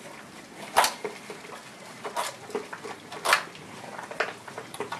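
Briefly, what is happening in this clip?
Plastic dog food puzzle clicking and knocking as a dog noses its lids and cups to get at the kibble.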